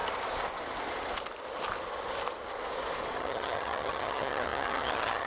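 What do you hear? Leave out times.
Tri-ang O gauge model Hymek diesel locomotive, fitted with a new 6-volt motor, running along the track pulling eight coaches: a steady, loud running noise of motor and wheels on the rails, with a few brief dips.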